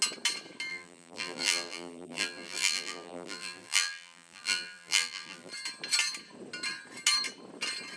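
Hand post driver hammering a steel T-post into the ground: a metallic clang about once a second, each ringing briefly.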